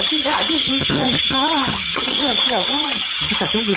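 A steady, high-pitched chorus of night insects drones throughout, with quiet voices talking over it.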